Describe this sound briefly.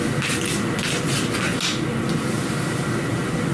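A deck of tarot cards being shuffled hand over hand.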